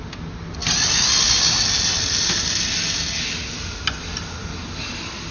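Power tool running for about three seconds, starting about a second in, as it backs out one of the fasteners that hold a plastic cover at the front of a C5 Corvette. A single sharp click follows a little later.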